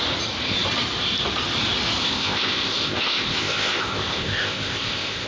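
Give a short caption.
Container flat wagons of a freight train rolling past close by: a steady rolling noise of steel wheels on rail, with wheels clicking over rail joints at irregular moments.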